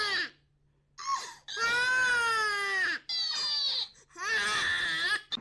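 Infant crying hard in long wailing bouts, with a short catch of breath about a second in and brief breaks between cries.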